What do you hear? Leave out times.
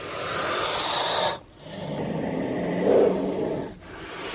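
King cobra hissing: the tail of one hiss.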